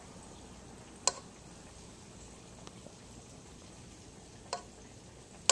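A utensil knocks sharply three times against a stainless steel mixing bowl as cream cheese is scraped off it into the potatoes, the third knock the loudest, over a steady background hiss.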